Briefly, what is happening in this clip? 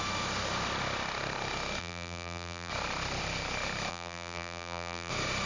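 MD 902 Explorer twin-turboshaft NOTAR medical helicopter running on the ground with its main rotor turning.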